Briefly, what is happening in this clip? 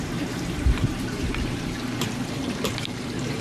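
Reef aquarium's circulating water: a steady trickling rush. A few sharp clicks come through it.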